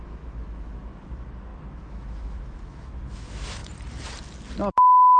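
Steady low outdoor rumble with wind-like hiss, then, near the end, a loud flat beep of about half a second with the sound cut to silence around it: a censor bleep laid over a spoken word.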